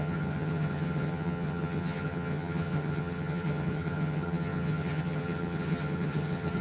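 Airliner cabin noise in flight after takeoff: the steady low drone of jet engines and rushing air, with a faint steady whine above it.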